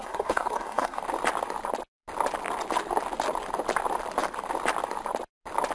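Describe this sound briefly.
Galloping horse hoofbeats: a fast, dense drumming of hooves.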